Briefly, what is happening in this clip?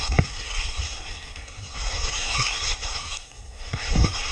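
Skis scraping and hissing over snow through a run of quick turns down a mogul trail.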